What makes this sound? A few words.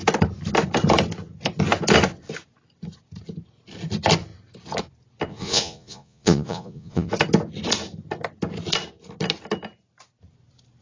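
squash cutting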